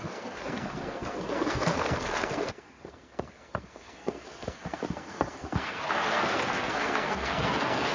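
Shallow water splashing and churning as bull sharks thrash at the surface. It builds over the first couple of seconds, breaks off into scattered single splashes, then turns into a long stretch of heavy, continuous splashing from about six seconds in.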